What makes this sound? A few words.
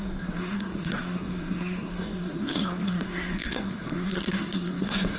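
peeling backing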